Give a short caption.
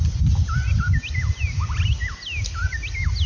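Wind buffeting the microphone in uneven gusts.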